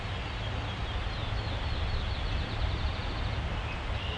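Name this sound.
wild turkey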